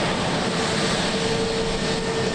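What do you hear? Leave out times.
Twin jet engines of a British Airways Airbus A321neo at taxi power.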